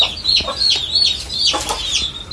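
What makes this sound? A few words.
chicks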